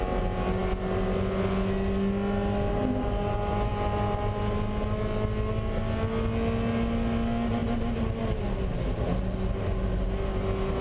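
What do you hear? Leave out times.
Mazda Miata race car's four-cylinder engine pulling hard, heard from inside the stripped, caged cabin with road and wind noise.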